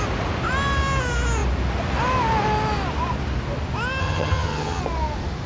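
Four long, wailing animal cries, each bending up and then down in pitch, spaced about a second apart.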